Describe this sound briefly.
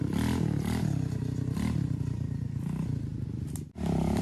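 Small mini dirt bike engine riding a dirt trail, its pitch climbing and falling again and again as the throttle is opened and closed.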